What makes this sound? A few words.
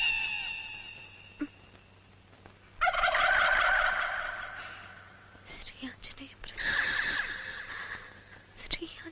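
animal call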